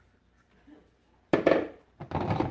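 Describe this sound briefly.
Clunks and a scrape as a glass flour jar and its scoop are handled on a tile countertop.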